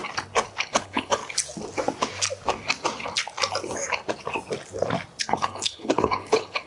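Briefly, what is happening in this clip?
Close-miked eating of kimchi stew.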